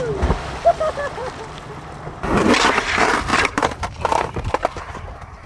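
Skateboard grinding along a concrete ledge, a scraping run of about a second, followed by a few knocks. Before it come a short rising-and-falling tone and a few faint chirps.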